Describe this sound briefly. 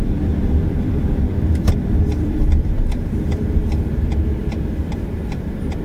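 A car driving, heard from inside its cabin: a steady low rumble of engine and road noise.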